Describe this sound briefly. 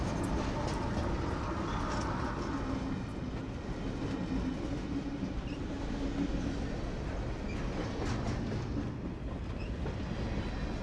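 Freight train rolling past: steady rumble of the cars, with wheels clicking over rail joints and short high wheel squeaks now and then.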